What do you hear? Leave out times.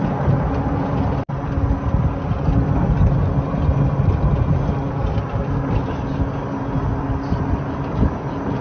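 Open golf cart driving along pavement: wind buffeting the microphone and tyre rumble over a steady hum from the cart.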